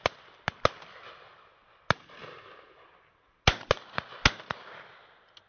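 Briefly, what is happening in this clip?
Shotguns firing again and again at driven pheasants from a line of guns.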